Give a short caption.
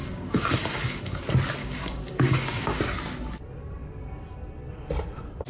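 Marinated chicken pieces stirred in a large plastic bowl with a wooden spoon: wet squelching, with several sharp knocks of the spoon against the bowl. Before that, quieter light ticks as dry seasoning is shaken in.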